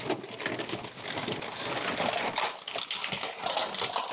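Rummaging through a cupboard of stored household goods: plastic items and bags rustling and crinkling, with a quick run of irregular light knocks and clicks as things are shifted and pulled out.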